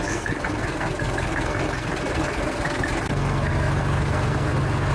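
Engine of a motorized outrigger boat (bangka) running steadily with a fast, regular ticking knock. A deeper, louder hum comes in about three seconds in.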